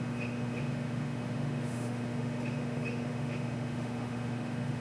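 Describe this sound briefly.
Steady low hum of chiller plant room machinery.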